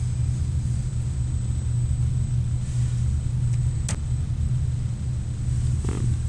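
Steady low background hum with no speech, and a single sharp click about four seconds in, a mouse click as the slideshow advances.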